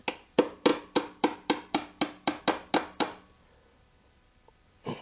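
A hammer tapping quickly about a dozen times, roughly four blows a second, at the front wheel axle of a Honda CB450T motorcycle, knocking the axle into line. A single rougher knock or handling noise follows near the end.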